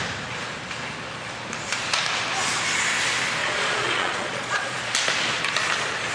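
Ice hockey play: skate blades scraping and hissing across the ice, with several sharp clacks of sticks and puck.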